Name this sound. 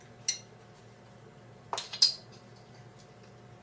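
floor tile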